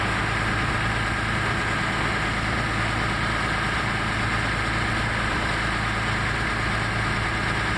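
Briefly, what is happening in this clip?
PTS-M amphibious tracked transporter's engine running steadily while the vehicle swims afloat, heard from on board.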